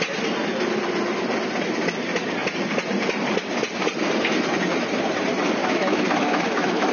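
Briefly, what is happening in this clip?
Busy street noise: an engine running amid a crowd's voices, with many small clicks throughout.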